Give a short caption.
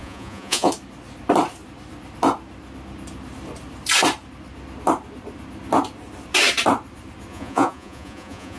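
Leather cricket ball knocked back and forth between English willow cricket bats.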